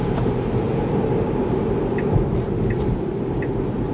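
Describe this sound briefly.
Steady road and tyre noise inside a Tesla's cabin while driving on wet roads.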